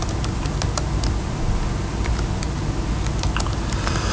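Computer keyboard being typed on: irregular, scattered keystroke clicks as a short shell command is entered.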